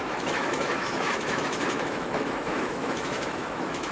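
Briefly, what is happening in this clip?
Open-sided passenger car of a train rolling along the track: a steady rumble of wheels on rail, with a few clicks as the wheels cross rail joints.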